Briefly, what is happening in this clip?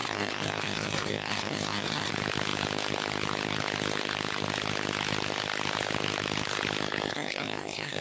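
Cordless impact driver driving a long lag screw into a wooden log.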